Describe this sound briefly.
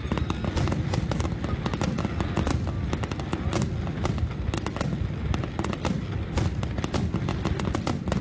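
Aerial fireworks shells bursting in a continuous barrage: many sharp bangs in quick succession over a constant low rumble.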